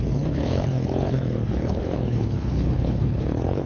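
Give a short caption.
Yamaha Raptor 700R ATV's single-cylinder engine running under throttle, its pitch rising and falling again and again as it revs up and eases off.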